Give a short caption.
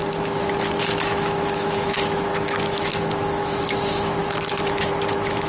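Two people biting and chewing lemon pieces, tough unripe peel and all, giving scattered short mouth clicks and crunches over a steady hum.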